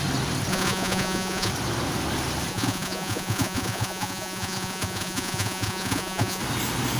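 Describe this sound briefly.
A truck's diesel engine running steadily as vehicles drive slowly through muddy standing water, with a continuous wash of water around the tyres.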